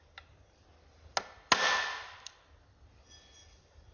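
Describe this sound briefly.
Hammer striking a steel punch to mark timing dots on an AEC Routemaster engine's timing gears.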